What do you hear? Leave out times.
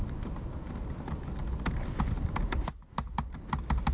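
Fast typing on a computer keyboard.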